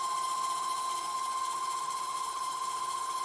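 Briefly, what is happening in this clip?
CNC lathe running with its spindle turning, giving a loud, steady high-pitched whine.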